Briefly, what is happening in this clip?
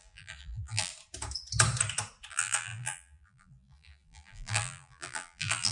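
Typing on a computer keyboard: runs of quick key clicks in bursts, broken by short pauses, as code is entered.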